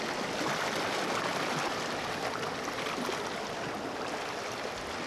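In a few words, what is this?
sea waves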